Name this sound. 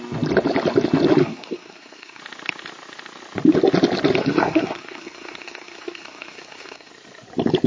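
underwater breathing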